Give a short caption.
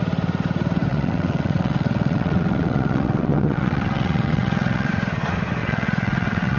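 Motorcycle engine running steadily while riding along, with its fast, even firing pulse.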